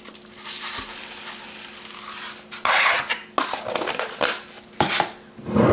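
Bee pollen granules poured into a blender jar with a soft rustling hiss, followed by several sharp clinks and knocks of kitchenware.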